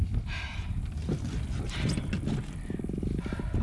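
Low rumble of wind on the microphone, with knocks and clatter from a landing net being handled against a plastic kayak, and a brief fast rattle about three seconds in.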